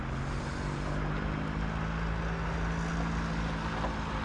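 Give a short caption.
Diesel semi truck driving.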